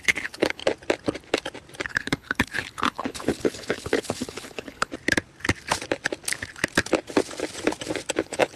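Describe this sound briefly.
School chalk chewed close to the microphone.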